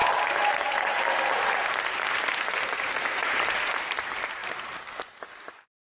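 Audience applauding, the clapping slowly fading and then cutting off abruptly to silence near the end.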